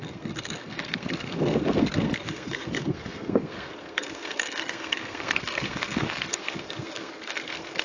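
Bicycle rattling over a rough, cracked tarmac road, with wind gusting on the microphone. The gusts are strongest in the first half, and the clicking and rattling thicken in the second half.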